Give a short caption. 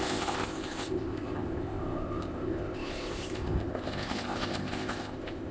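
Tigercat 855 tracked harvester with a 570 harvesting head running with a steady hum while the head grips and saws through a standing tree.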